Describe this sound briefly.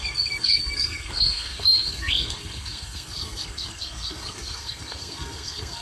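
Small birds chirping.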